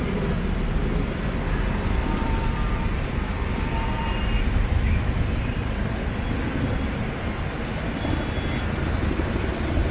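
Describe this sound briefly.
City street traffic heard from above: a steady rumble of engines and tyres, with several short horn toots scattered through it.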